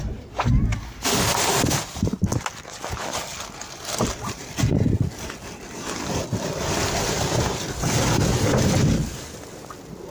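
Black plastic bin bags and wrapping paper rustling and crinkling as rubbish is rummaged through by hand, in irregular bursts with a few sharp clicks about two and a half seconds in.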